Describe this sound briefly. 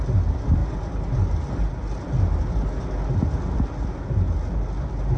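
Heavy thunderstorm rain beating on a car's windshield and roof, with gusty wind, heard from inside the car.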